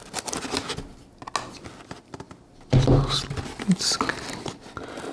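Cardboard shipping box handled and turned over in the hands: scattered scrapes and taps, with one loud thump about two and a half seconds in.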